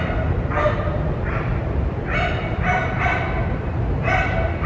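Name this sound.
dog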